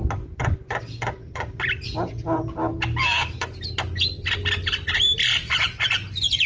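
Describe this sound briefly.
Javan myna singing a varied run of chirps, falling whistled notes and harsh squawks.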